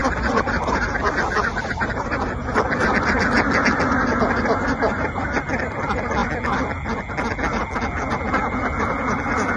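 A large flock of laying ducks quacking together, many calls overlapping in a steady, dense chorus.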